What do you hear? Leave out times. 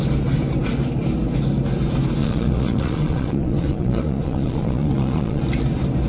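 A steady low hum of room background noise, with faint scattered rustles and clicks.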